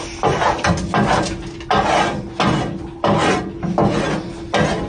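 A kitchen spatula scraping and pushing sautéed meat and vegetables across a pan in quick repeated strokes, about one every 0.7 s, each starting sharply and fading briefly. A faint steady hum sits underneath.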